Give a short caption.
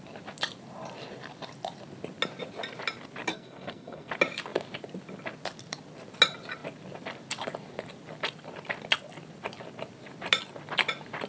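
Close-miked eating of fried rice: a metal spoon repeatedly clinks and scrapes on a glass plate while scooping, with chewing and crunching between.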